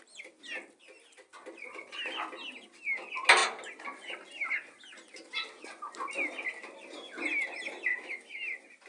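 Chickens clucking and calling, many short overlapping calls one after another, with a single sharp click about three and a half seconds in.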